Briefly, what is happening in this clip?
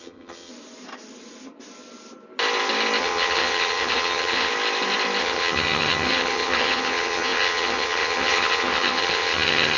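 Clinks and knocks of metal lacquer tins and a glass measuring cup as lacquer is poured and mixed.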